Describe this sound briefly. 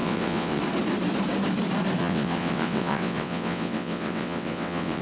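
Steam train running on the line.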